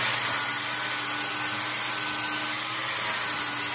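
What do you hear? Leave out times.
Angle grinder disc grinding the rebuilt steel teeth of a differential pinion gear: a steady grinding noise with a motor whine in it, running in four long stretches that each start and stop abruptly.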